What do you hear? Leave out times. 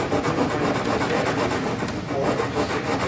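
Hand sanding of smoothing compound on an MQ-1B Predator wing.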